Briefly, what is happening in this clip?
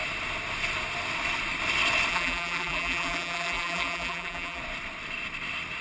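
Steady wind noise rushing over the microphone of a camera moving along a road, with a faint vehicle engine and traffic hum underneath.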